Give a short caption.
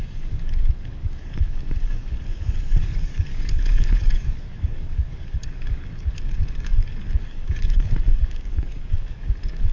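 Mountain bike descending a dirt forest trail at speed: tyres rumbling over the dirt with scattered clicks and rattles from the bike, and wind buffeting the camera microphone.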